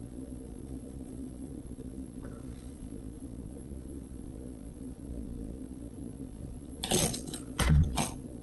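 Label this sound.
clicks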